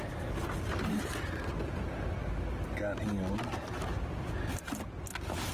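A steady low rumble of room noise with brief background voices twice, and a few sharp clicks near the end from a cardboard toy box being handled.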